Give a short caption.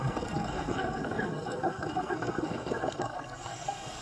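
Scuba diver breathing through a regulator underwater.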